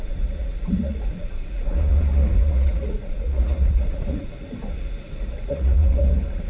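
Water lapping and splashing against a small boat's hull as a hooked fish is brought alongside, with wind buffeting the microphone in three low gusts.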